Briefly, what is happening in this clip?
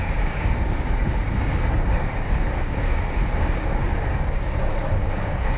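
Riding noise from a Kawasaki ZX-10R's inline-four at steady speed: wind rushing over the helmet microphone on top of the engine, even and without revving.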